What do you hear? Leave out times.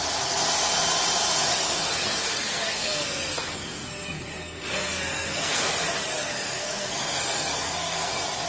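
Electric drill with a long bit boring through the pressure-treated wooden beam of a dock frame, the motor running steadily with its pitch sliding as the load changes.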